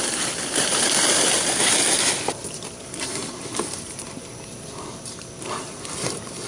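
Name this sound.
rustling leaves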